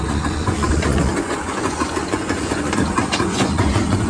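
A small fishing boat's outboard motor idling, a steady low rumble, with a few faint clicks and knocks over it.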